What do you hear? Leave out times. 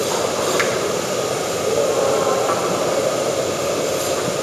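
Steady rushing machine noise.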